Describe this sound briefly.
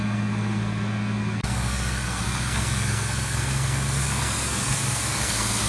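Heavy diesel road-construction machinery running with a steady low drone.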